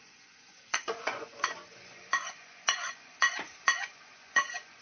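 A steel ladle repeatedly knocking and scraping against a plate and an aluminium pan as a wet onion-tomato paste is scooped into hot oil, with a faint sizzle underneath. The ringing metal knocks begin about a second in and come roughly twice a second.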